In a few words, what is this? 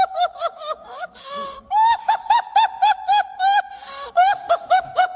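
laughter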